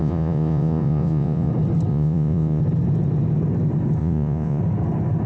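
Steady, deep rumble inside a jet airliner's cabin at cruise: engine and airflow noise heard from a window seat, unchanging throughout.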